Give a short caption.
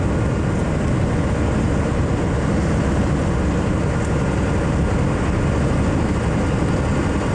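Steady cab noise of a Volvo F12 truck cruising on a motorway: an even diesel engine drone with road and wind noise, strongest in the low end and unchanging throughout.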